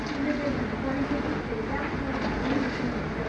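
Steady low background rumble with faint, indistinct voices in the background.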